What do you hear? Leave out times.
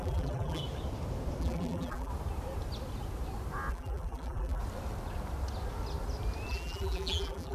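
Outdoor birdsong: many short chirps and calls from small birds over a steady low background noise, in several separate recordings joined by abrupt cuts, one stretch much quieter than the rest.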